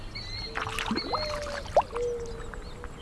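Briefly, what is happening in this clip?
Several wild birds singing and calling together.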